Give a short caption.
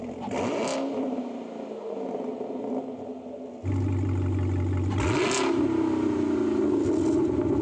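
Chevrolet Camaro SS V8 with a stainless steel performance exhaust, heard from inside the cabin accelerating hard, its pitch climbing and dropping back at each gear shift.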